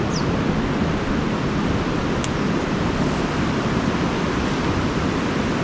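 Steady low rushing outdoor noise, a fluctuating rumble like wind on the microphone, with a faint click about two seconds in as the tent's inner is clipped to its cross pole.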